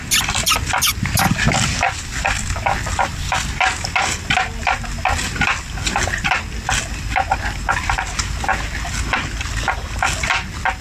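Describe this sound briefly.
Water buffalo grazing, tearing and cropping grass.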